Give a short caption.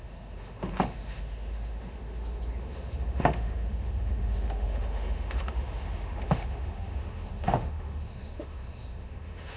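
A car battery being set down into its tray and shifted into place: a handful of irregular clunks and knocks of the heavy battery case against the plastic tray.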